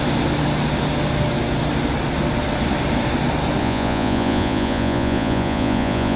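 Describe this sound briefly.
A ship's machinery heard on deck makes a steady drone: low hums under a constant hiss. There is one brief click late on.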